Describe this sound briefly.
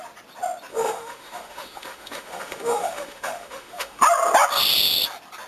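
Dogs whining and panting in short bits.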